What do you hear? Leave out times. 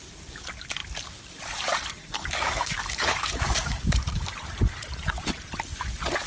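Wet sloshing and small splashes in shallow muddy water, with irregular knocks, slaps and scrapes from digging through mud by hand and with a hoe.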